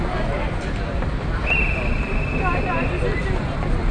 中正區黎明里, Taipei City - soundwalk
Starting from MRT station platform, Went outside the station
Binaural recordings, Sony PCM D100 + Soundman OKM II